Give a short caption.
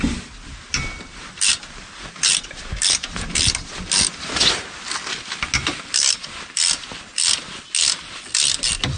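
Hand ratchet wrench clicking in short rapid runs as bolts are backed out of a tractor's three-point hitch mounting.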